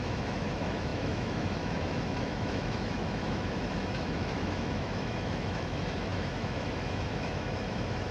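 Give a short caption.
Freight train's cars rolling steadily past on the rails: a continuous rumble of steel wheels on track, with a few steady tones running through it.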